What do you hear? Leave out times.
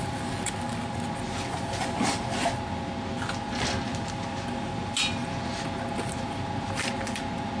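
Cardboard shipping box being opened and its plastic packaging handled: scattered rustles, scrapes and sharp clicks, over a steady hum.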